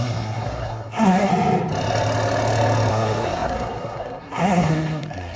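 Tiger roaring twice, about a second in and again near five seconds. Each roar starts loud and falls in pitch.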